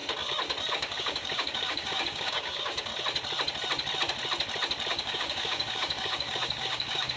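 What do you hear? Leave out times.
Toyosha diesel engine of an old Hinomoto compact tractor cranking over on its starter at a fast, even beat, firing on some strokes without quite catching: it is close to starting after years of sitting seized.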